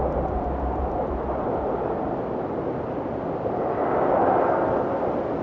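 Storm at sea: a steady roar of gale wind and rough, breaking water, swelling to its loudest about four seconds in.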